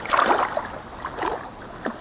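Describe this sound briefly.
Small splashes and sloshing in shallow water, coming in short irregular bursts: a small hooked fish thrashing as it is pulled in to the shore.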